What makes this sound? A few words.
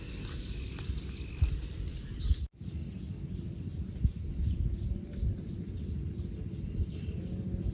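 ambient noise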